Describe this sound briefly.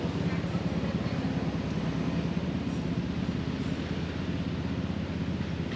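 Steady city street traffic noise, the rumble of motorbikes and cars running by close at hand.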